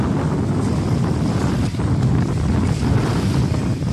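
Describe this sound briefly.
Wind buffeting the microphone with small waves lapping at the shore. A radio-controlled model speedboat runs out on the lake, faint under the wind.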